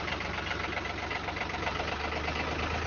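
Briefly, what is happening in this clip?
Tractor diesel engine sound running steadily.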